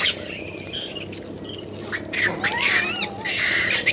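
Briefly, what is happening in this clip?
Long-tailed macaques squealing and screeching in short, high-pitched calls as they scuffle and chase one another. The calls come in scattered bursts.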